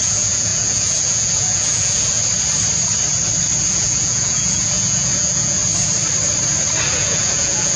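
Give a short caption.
A steady high-pitched drone of insects, such as cicadas or crickets, over a constant low rumble.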